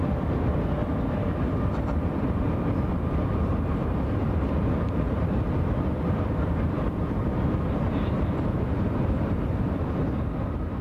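Cabin noise of a Shanghai Maglev (Transrapid) car running at speed: a steady, heavy low rumble of air and body vibration with a faint steady whine above it, heard from inside the car at a window seat.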